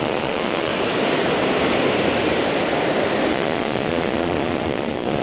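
Sea surf washing on the shore: a steady rush of waves.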